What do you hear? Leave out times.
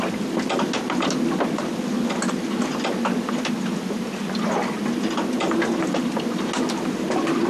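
Sailboat cabin in a storm.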